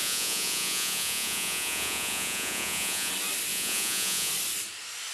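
A cutoff wheel grinding through rusty sheet-metal cowl, a steady high-pitched hiss over the tool's motor hum. It eases off for a moment about five seconds in, then bites again.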